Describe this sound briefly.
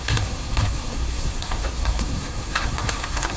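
Typing on a computer keyboard: a run of irregular keystroke clicks as a web address is keyed in, over a steady low hum.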